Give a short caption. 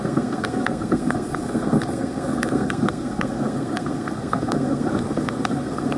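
Raindrops ticking irregularly on the plastic waterproof housing of an action camera, over a steady, muffled rush of rain and wind heard through the sealed case.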